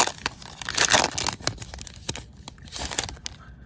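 Foil wrapper of a Pokémon card booster pack being torn open and crinkled by hand, in quick crackly bursts with the loudest rips about a second in, tapering off near the end.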